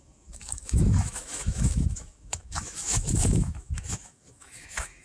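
Handling noise on a handheld camera's microphone: uneven low thumps and scraping rustle, loudest about a second in and again about three and a half seconds in.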